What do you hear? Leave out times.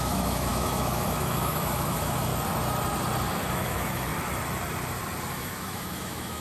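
Heavy diesel engines and a snowblower running steadily: a wheel loader with a front-mounted snowblower throws snow through its chute into a dump trailer, with the tractor truck alongside.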